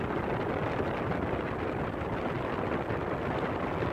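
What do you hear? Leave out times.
Steady rush of a motorboat under way, its engine noise mixed with wind and water, with wind buffeting the microphone.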